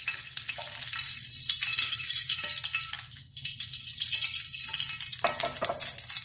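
Hot ghee sizzling and crackling in a nonstick frying pan, left over from frying cashews and raisins, with a few light knocks of the pan and spatula about a second in and near the end.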